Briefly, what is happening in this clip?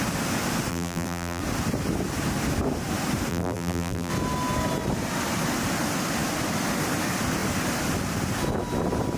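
Wind blowing across the microphone: a steady, loud rushing rumble, with a few faint, short high notes.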